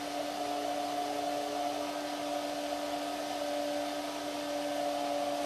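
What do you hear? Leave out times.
Hand-held immersion blender running continuously at one steady speed in a plastic beaker, whipping egg and oil into mayonnaise as oil is trickled in; a steady motor whine that holds one pitch.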